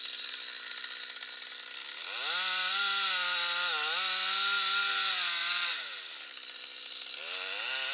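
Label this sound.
chainsaw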